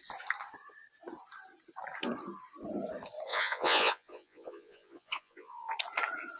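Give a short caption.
Close-miked chewing of mutton curry and rice: a steady run of wet mouth smacks and sharp clicks, with the rice squished through the gravy by hand between mouthfuls.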